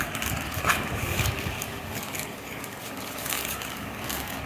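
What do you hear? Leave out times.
Packaging rustling and crinkling, with scattered sharp crackles, as a saree is unpacked and handled.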